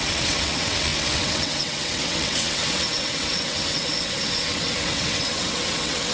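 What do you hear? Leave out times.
Steam locomotive hissing steam as it moves slowly.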